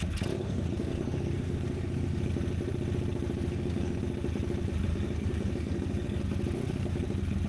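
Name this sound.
motorcycle engine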